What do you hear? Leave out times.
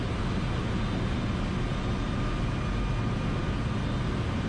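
Steady ship engine-room machinery noise.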